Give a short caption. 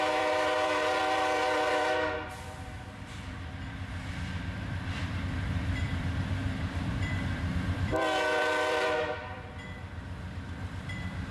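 A CSX diesel freight locomotive's multi-chime air horn sounds four blasts: a long one, two short ones and a final long one. Between the blasts the locomotive's diesel engine rumble grows louder as the train closes in.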